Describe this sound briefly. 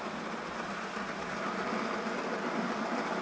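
Graham Farish N gauge model trains, a Class 37 diesel with tank wagons and a Class 350 EMU, running on the track.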